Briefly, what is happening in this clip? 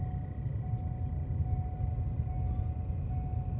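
Passenger train carriages rumbling steadily past over the rails, heard from inside a car waiting at the level crossing, with a steady high tone running throughout.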